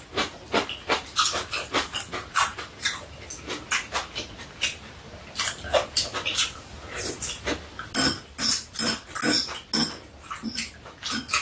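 Two people eating at a table: chewing and lip-smacking, with metal chopsticks clicking against bowls and dishes. The irregular clicks and smacks come a few per second, with a louder run about eight to nine and a half seconds in.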